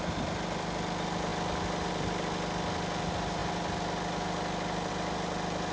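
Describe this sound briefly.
Mercedes Actros 2543 truck's 12.8-litre straight-six diesel idling steadily.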